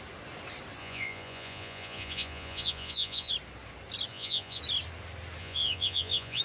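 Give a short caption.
Javan grey-throated white-eye (opior jawa) singing.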